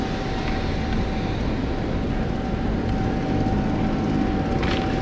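A steady mechanical drone: a constant hum held at one pitch over a low rumble, with a few light clicks near the end.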